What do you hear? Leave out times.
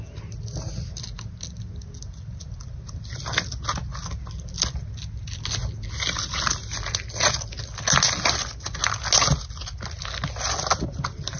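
Soft yellow slime being stretched, squeezed and pressed by hand, giving a run of sticky crackles and small clicking pops.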